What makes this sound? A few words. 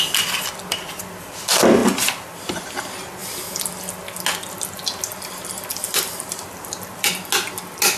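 spoon and bowl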